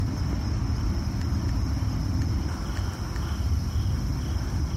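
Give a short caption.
Insects calling.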